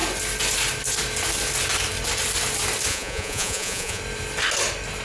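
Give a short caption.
Soft rustling and handling of bouquet wrapping paper and cellophane.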